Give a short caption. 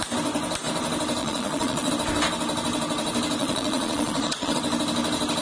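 Bajaj CT100's single-cylinder four-stroke engine running steadily at idle with the clutch cover removed, its exposed clutch chattering along.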